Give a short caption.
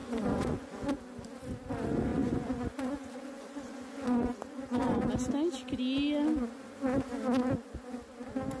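Honeybees buzzing around an opened hive: a steady hum with individual bees passing close by again and again, each pass swelling and sliding in pitch.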